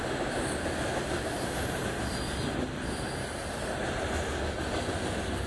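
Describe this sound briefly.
HO-scale model freight train running past close by.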